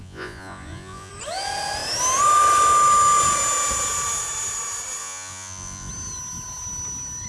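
Small electric ducted fan of a 3D-printed RC jet spooling up to full throttle with a rising whine for a hand launch, then holding a steady high-pitched whine as the jet climbs away, dropping slightly in pitch a little after halfway and slowly fading. Faint bird chirps at the start and near the end.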